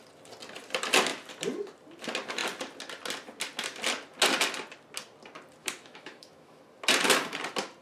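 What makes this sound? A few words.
candy pouring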